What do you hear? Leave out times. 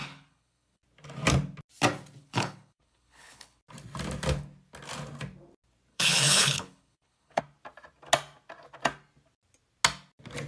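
Paper-crafting tools being worked on paper: a sliding paper trimmer cutting and binding hole punches pressing through sheets. The result is a string of separate clunks and thunks.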